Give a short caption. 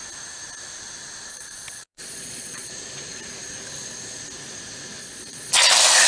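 Sugar caramelizing in a frying pan with a faint steady hiss.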